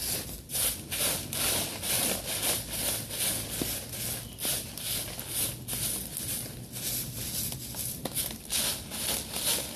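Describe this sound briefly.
Dry leaves being swept with a stick broom over rock and gathered by hand.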